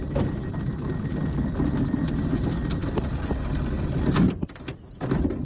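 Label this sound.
anchor winch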